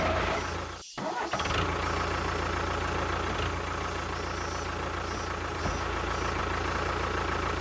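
A motor running steadily with a continuous low hum, briefly cutting out about half a second in.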